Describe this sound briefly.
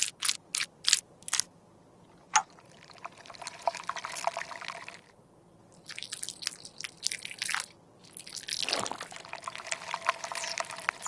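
A series of short, close-miked handling sounds of lipstick being reworked: lipstick melting in glass beakers on a hot plate, a metal spatula scraping soft red lipstick, and a rod stirring melted lipstick in a glass beaker.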